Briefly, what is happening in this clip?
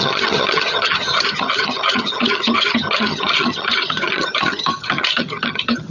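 8 hp single-cylinder diesel pump engine being hand-cranked with its starting handle to start it.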